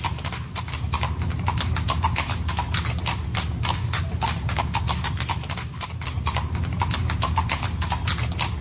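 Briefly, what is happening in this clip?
Horse hooves clip-clopping in a steady walking rhythm over a low steady hum.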